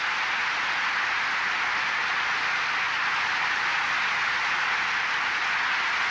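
Large audience applauding: dense, steady clapping that holds level throughout.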